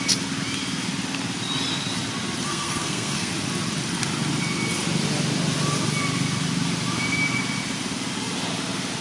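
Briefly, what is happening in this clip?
Outdoor ambience: a steady low rumble like distant engine noise, with occasional thin, high calls on top.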